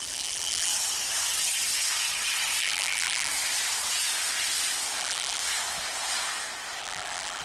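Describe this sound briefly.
ATR 72 twin-turboprop airliner landing. Its engines and propellers give a steady high whine that sinks slowly in pitch on approach.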